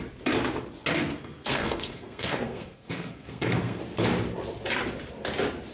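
Footsteps of a person walking along the dusty dirt floor of a narrow mine tunnel, a steady pace of a little under two steps a second.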